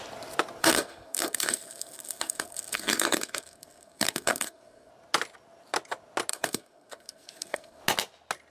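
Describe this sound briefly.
Electric arcing from four lead-acid batteries wired in series, shorted through a copper rod and starter cables into a laptop's circuit board: a string of sharp, irregular cracks and snaps as the rod sparks against the metal.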